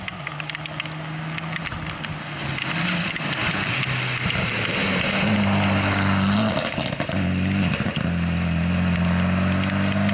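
Mitsubishi Lancer rally car driven hard past on a wet gravel stage: the engine revs high, drops in pitch at two quick gear changes about halfway through, then climbs steadily as it accelerates away. A hiss of tyres and spray on the wet gravel peaks as it goes by.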